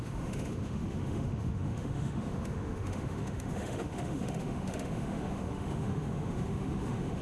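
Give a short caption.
Steady engine and road noise of a moving vehicle, heard from inside the cabin.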